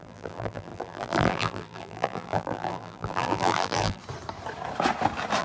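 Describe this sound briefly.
Cardboard trading-card box being opened and its wrapped packs handled: scattered rustling, scraping and light taps.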